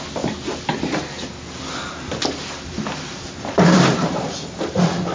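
Scuffling and knocks as people are dragged and laid on a hard floor, with one loud thud a little before four seconds in.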